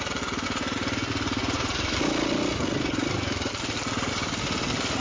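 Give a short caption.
A VOR (Vertemati) 450 cc four-stroke single-cylinder enduro bike being ridden off-road, the engine revving up and down as the rider works the throttle.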